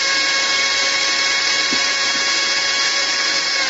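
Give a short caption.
Electric hand grinder running with a high whine that dips in pitch each time it bites into the wood, smoothing the sharp corners of the carving.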